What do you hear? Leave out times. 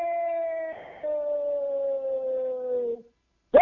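Radio football commentator's drawn-out goal cry, "Gooool".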